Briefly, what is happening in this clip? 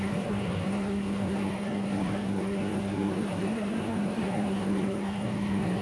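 Steady drone of a small propeller aircraft's engine and propeller heard from inside the cabin, holding one even pitch throughout.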